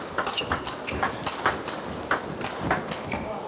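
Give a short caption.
Table tennis rally.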